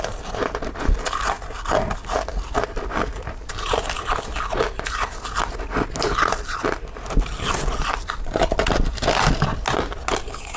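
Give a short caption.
Crunchy white frost ice being bitten, chewed and crumbled by hand: a dense, irregular run of crisp crunches and crackles.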